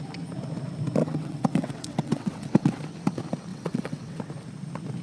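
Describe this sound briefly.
Horse cantering on grass under a rider.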